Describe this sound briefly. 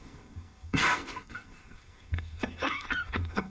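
A man's stifled laughter.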